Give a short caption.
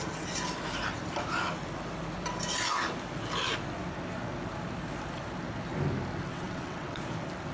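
Metal spatula stirring and scraping chunks of mutton and potato in a metal kadai, with clinks against the pan.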